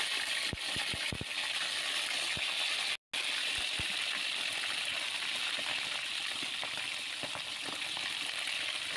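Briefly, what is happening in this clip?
Chicken pieces deep-frying in hot oil.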